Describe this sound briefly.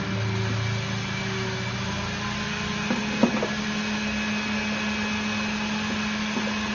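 A steady mechanical hum, like a fan or small motor running.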